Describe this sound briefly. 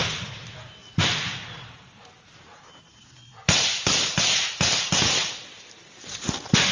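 Automatic small-arms fire.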